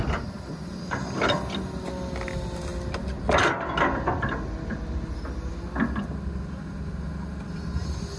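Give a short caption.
Heavy diesel machinery running steadily, typical of an excavator working at a truck-loading site, its engine note shifting as it works. Several sharp clanks sound through it.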